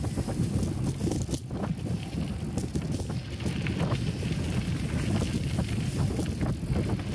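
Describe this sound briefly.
Mountain bike ride on a dirt trail: steady low wind rumble on the microphone over the rolling tyres, with scattered small clicks and rattles from the bike.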